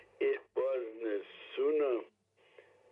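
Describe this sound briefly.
Only speech: a man lecturing.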